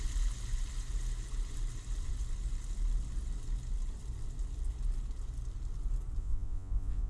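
Ganowo 3x3 spinner cube spinning freely on its two center caps between the fingertips: a faint, steady whirring hiss that slowly fades.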